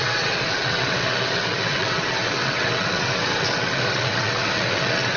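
Steady crowd murmur of a ballpark, heard through a television's speaker.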